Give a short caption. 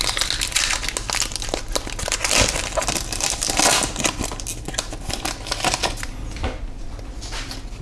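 A Donruss football card pack's foil wrapper being torn open and crinkled in the hands.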